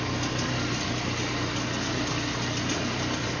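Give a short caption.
ATV engines running steadily on a dirt trail.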